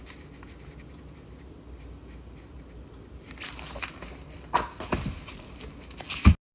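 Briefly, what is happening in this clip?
Handling noise from a hardcover picture book being moved and its pages handled: faint rustles and light knocks.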